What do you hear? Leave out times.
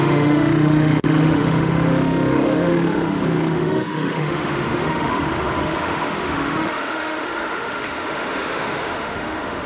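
Road traffic: motor vehicles running, with a short horn toot.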